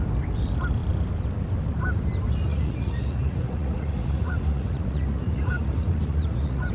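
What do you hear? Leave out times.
Scattered short bird calls, many of them, over a steady low outdoor rumble of wind and river.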